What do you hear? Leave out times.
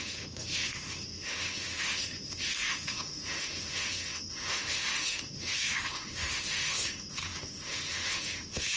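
Oreo cookies being crushed by hand in a glass bowl: an irregular run of dry crunching and crackling.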